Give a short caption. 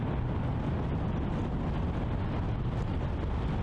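Steady low rumble of wind on the microphone over open sea.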